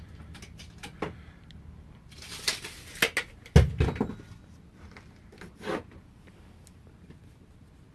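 Scattered light clicks and knocks of tools being handled at a wooden bench, busiest in the middle, with one heavier thump about four seconds in.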